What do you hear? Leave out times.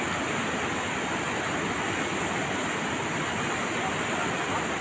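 Fast river rushing steadily over rocks and rapids.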